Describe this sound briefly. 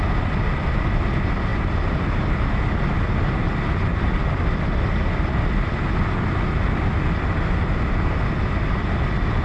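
KTM 1090 Adventure motorcycle's V-twin running steadily at riding speed, mixed with wind rush, as a low, even drone with a faint steady whine over it.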